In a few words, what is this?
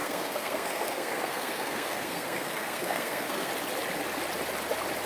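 creek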